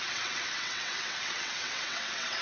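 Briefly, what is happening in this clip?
Automated welding arc from a CNC gantry torch fed by a Fronius power source, burning without a break along a long seam in stainless steel plate: a loud, even hiss.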